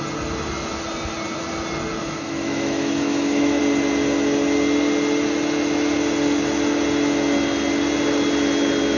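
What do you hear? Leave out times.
A 1993 Numatic Henry HVR200 cylinder vacuum cleaner running steadily with an electric power head, vacuuming dirt from carpet: an even motor hum with a steady tone.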